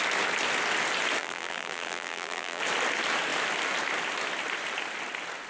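Audience applause, many people clapping at once, which fades over the last two seconds and cuts off abruptly near the end.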